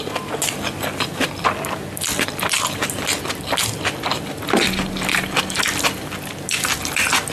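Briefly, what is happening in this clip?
A person chewing and smacking mouthfuls of Schezwan fried rice eaten by hand, with wet clicks and smacks coming irregularly throughout.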